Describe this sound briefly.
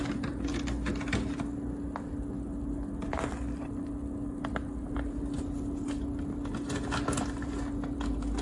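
Irregular light clicks and knocks of kitchen utensils being handled while cooking, a few sharper knocks standing out, over a steady hum.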